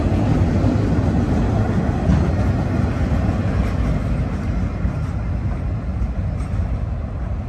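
Freight flatcars loaded with track maintenance machines rolling past on the rails, a steady rumble and rattle of wheels with an occasional click, slowly fading as the tail of the train moves away.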